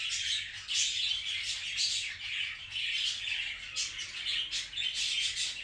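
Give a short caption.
Dense, continuous chirping and chattering of many caged small birds.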